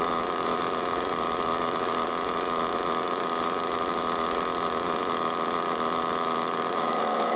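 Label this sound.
model engine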